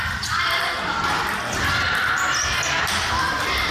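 Murmur of voices in a sports hall, with a few light, scattered taps of a table tennis ball.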